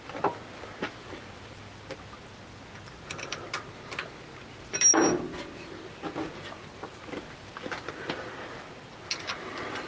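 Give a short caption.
Scattered light clicks and taps of a hex key and tools working a metal lathe tailstock's set-over adjusters.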